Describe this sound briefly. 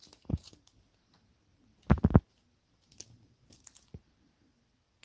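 Scattered small clicks and taps of tiny plastic Mini Brands miniatures being handled and set down.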